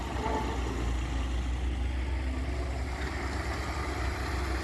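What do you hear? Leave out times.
Diesel engines of a wheeled hydraulic excavator and a farm tractor running steadily while the excavator digs soil and loads the trolley. There are a few short knocks.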